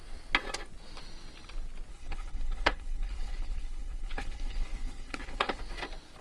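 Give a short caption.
Scattered sharp clicks and scrapes of hand tools and metal parts being handled on a zero-turn mower's engine during a tune-up, over a steady low rumble on the microphone.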